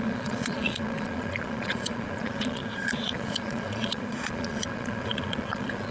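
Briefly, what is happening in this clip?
Metal spoon clinking and scraping against the inside of a small glass jar while digging into soft pudding: a string of irregular sharp clicks over a steady low hum.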